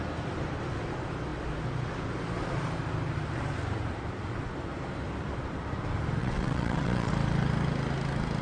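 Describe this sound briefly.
Street traffic passing steadily.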